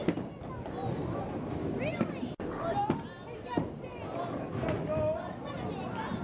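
Busy bowling-alley hubbub: overlapping chatter of adults and children's high voices in a large echoing hall.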